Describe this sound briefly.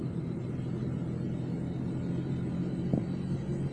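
Car driving, with a steady low rumble of engine and road noise.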